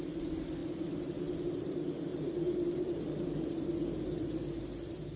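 A steady high-pitched buzz with a fine, rapid pulse, like insects, over a low steady hum. It fades out near the end.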